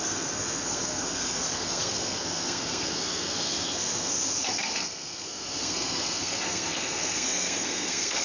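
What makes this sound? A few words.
bulldozer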